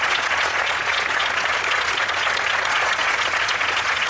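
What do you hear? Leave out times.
Theatre audience applauding steadily.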